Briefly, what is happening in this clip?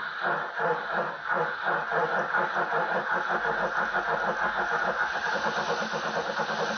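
Steam-locomotive sound from the onboard sound decoder and speaker of a G-scale class 50 steam loco model: exhaust chuffs that start slowly and quicken to a steady rapid beat as the loco is driven off.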